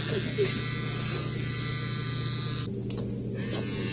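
Electric hair trimmer buzzing steadily as it trims a man's beard. Its high whine drops away for a moment about three seconds in.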